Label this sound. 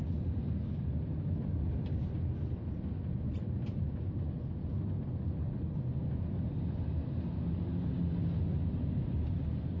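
road traffic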